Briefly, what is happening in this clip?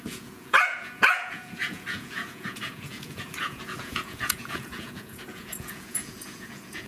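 Pembroke Welsh corgis play-fighting: panting and scuffling.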